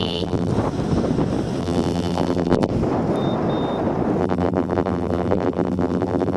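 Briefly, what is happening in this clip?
Wind rushing over the microphone from a moving vehicle, with a steady road-and-wind noise.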